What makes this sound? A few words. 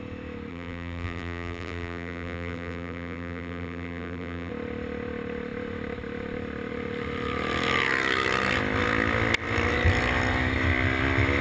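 motorcycle engine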